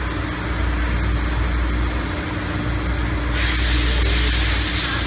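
A steady low machine hum, joined about three seconds in by a sudden, steady hiss that keeps going.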